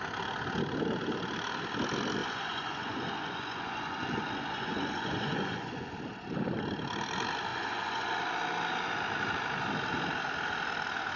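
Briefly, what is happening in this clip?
Kubota M6040SU tractor's four-cylinder diesel engine running steadily.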